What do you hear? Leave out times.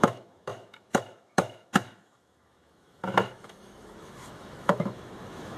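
Steel claw hammer driving a nail through a motorcycle tyre into a wooden board.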